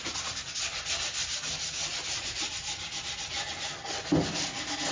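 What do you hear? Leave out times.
Cordless jigsaw cutting thin plywood: a steady, fast rhythmic rasp of the blade.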